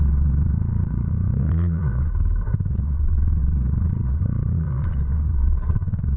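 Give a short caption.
Trials motorcycle engine heard from on board, revved up and down again and again as the bike climbs a rocky trail. A few sharp knocks and clatters mix in along the way.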